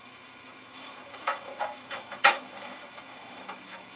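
A few short clicks and light knocks from handling an Amiga 2000 motherboard, the loudest about two and a half seconds in.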